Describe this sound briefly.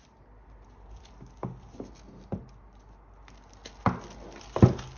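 Plastic shrink wrap being slit and torn off a cardboard box, crinkling, with scattered sharp knocks and taps as the box is handled and turned.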